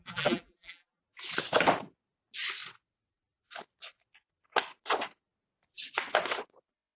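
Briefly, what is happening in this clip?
About a dozen short bursts of rustling and handling noise through a video-call microphone, each cut to silence between by the call's noise suppression.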